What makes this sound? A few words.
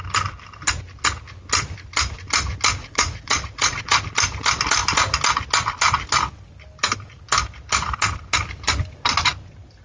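seatbelt retractor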